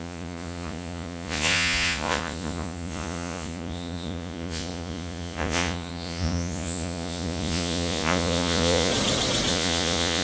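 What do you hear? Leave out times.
Tissue-paper maxi-roll embossing and rewinding line running, a steady machinery drone with a few short bursts of compressed-air hiss.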